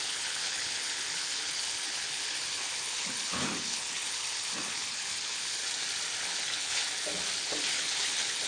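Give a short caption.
Shrimp and onion sizzling in hot oil in a small nonstick frying pan, a steady hiss, with scattered light taps and scrapes of a wooden spatula stirring them.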